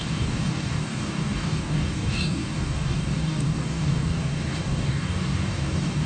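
Steady low rumble of vehicle traffic in the background, with a few faint light metallic clicks, one with a brief ring, as small valve parts are pressed into place on a car cylinder head by hand.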